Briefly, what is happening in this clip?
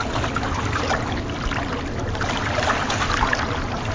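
River water lapping and gurgling gently and steadily, with a low rumble underneath.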